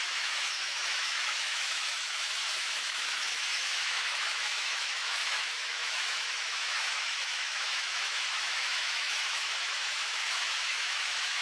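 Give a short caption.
Wind rushing over the microphone of a camera mounted on a moving motorcycle: a steady hiss at road speed, with the motorcycle engine faint underneath.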